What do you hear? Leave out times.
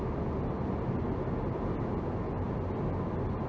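Steady road noise heard from inside a moving car's cabin: tyre and engine noise with a faint steady hum.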